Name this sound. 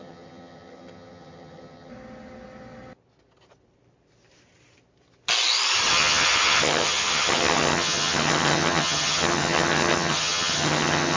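angle grinder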